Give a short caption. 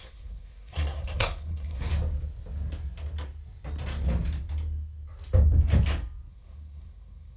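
A string of knocks, thumps and clatter as things are handled and moved close to the microphone, with low rumbling in between.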